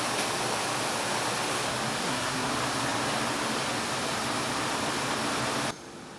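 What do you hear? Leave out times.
Steady, loud machine hum and hiss of commercial kitchen equipment.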